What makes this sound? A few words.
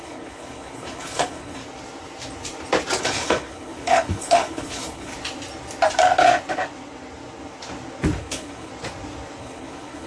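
dishes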